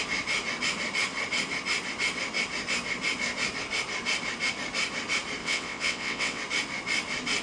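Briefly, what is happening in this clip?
Breath of fire: rapid, forceful breathing in and out through the nose.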